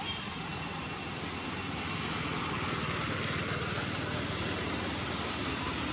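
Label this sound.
engine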